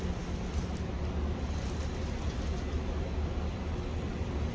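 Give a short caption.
Steady, loud drone of heavy industrial machinery: a constant low hum at one unchanging pitch over a rumbling noise.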